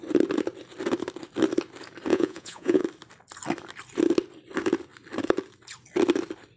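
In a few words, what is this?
ice chewing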